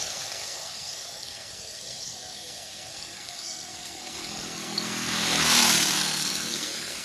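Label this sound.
motorcycle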